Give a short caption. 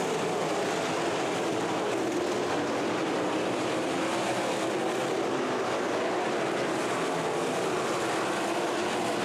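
Winged sprint cars racing, their V8 engines running loud and unbroken, the pitch rising and falling as the cars lap the track.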